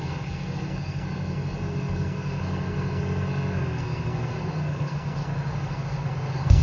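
A low steady hum, then about six and a half seconds in, sharp knocks of something being struck hard and repeatedly.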